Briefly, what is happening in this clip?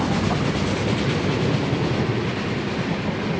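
Steam-hauled train of heritage carriages rolling past, wheels clicking over the rail joints.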